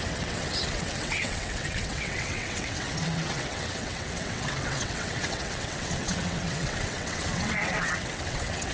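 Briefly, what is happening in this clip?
A flock of sheep being herded, bleating now and then.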